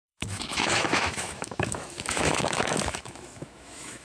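Close rustling and crinkling handling noise from a phone's microphone as recording begins. It starts suddenly just after the opening, comes in two bouts with the second louder, and dies away about three seconds in.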